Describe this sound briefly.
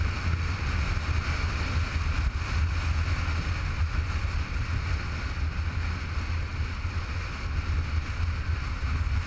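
Motorcycle cruising at steady road speed: a steady low engine drone mixed with constant wind rush on the microphone.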